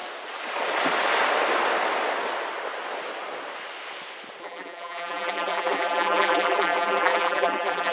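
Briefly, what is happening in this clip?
Small sea waves breaking and washing over a pebble beach.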